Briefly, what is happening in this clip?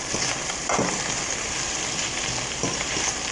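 Lion's mane mushroom crumble with onions and peppers sizzling in a stainless steel sauté pan while a fork stirs it, with sharp clicks and scrapes of the fork against the metal.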